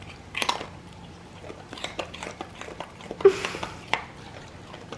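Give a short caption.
Dog chewing a baby carrot: irregular wet crunches and mouth clicks.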